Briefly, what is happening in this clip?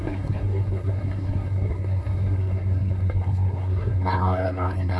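Car engine and road noise heard from inside the cabin of a moving car, a steady low drone.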